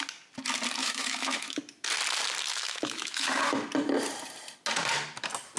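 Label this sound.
plastic wrapper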